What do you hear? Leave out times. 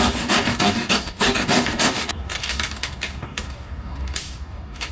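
Hand saw cutting through a plywood panel.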